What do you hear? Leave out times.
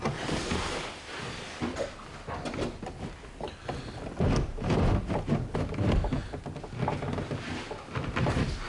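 A thick marine-plywood transom board scraping and knocking against the aluminum boat hull as it is worked down into place. The sounds are irregular.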